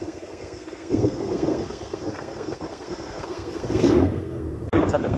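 Vehicle running along a road, a steady rumble of engine and road noise that swells near the end. The sound breaks off suddenly just before the end and goes on as a different recording.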